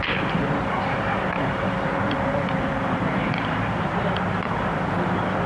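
Steady outdoor background noise at a ballfield with four sharp knocks spread through it, the loudest a little under one and a half seconds in. A faint steady hum stops about two and a half seconds in.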